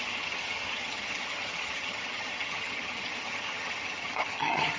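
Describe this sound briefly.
Pork and tomatoes sizzling steadily in a metal wok as they are stir-fried.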